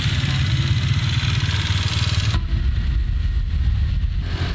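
Small motorbike engine running, with a heavy low rumble. About halfway through the sound changes suddenly and the upper hiss drops away.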